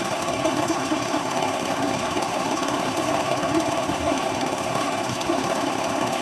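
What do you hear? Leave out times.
Film projector running steadily, the even mechanical whirr of its motor and film transport.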